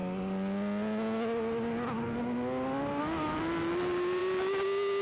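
BMW S1000RR inline-four race engine accelerating hard under full throttle, its pitch rising steadily in one long pull through a gear, heard on-board the bike.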